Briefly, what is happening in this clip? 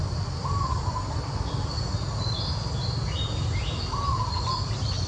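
Forest ambience: a steady high insect drone.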